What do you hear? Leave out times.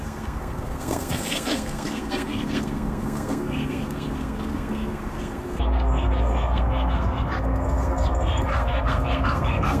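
Outdoor wind noise and faint sounds from a bull terrier running after a thrown stick.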